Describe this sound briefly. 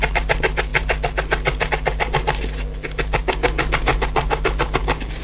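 A felting needle jabbing over and over into a small piece of wool roving on a foam pad, tightening the wool as it shapes a muzzle.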